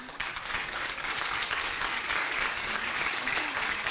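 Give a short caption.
Audience applauding.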